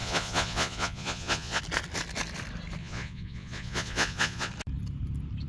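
Plastic-wrapped lollipops and toy candy eggs crinkling and clattering in a plastic basket as a hand rummages through them: a quick run of sharp crinkles and clicks that stops about four and a half seconds in, leaving only a low rumble.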